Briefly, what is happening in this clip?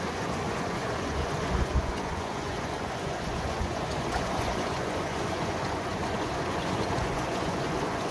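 Swollen, muddy stream in spate, overflowing from ponds, rushing over and around rocks: a steady, even rush of water.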